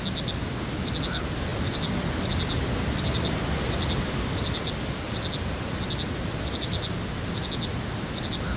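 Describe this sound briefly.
Crickets chirping steadily in a regular pulsing rhythm, over a low rumble of background noise.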